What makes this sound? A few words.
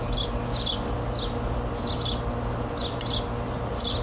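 bird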